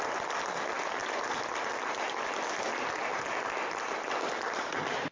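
Audience applauding, a steady dense clapping that cuts off abruptly about four and a half seconds in.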